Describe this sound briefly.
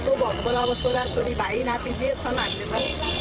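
A woman speaking continuously over roadside traffic: a steady low rumble of passing vehicles.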